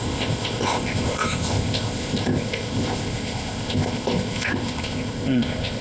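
Crushed spices and chilli flakes sizzling in hot oil in a pan, while a steel spoon stirs them. The spoon scrapes and knocks against the pan about six times.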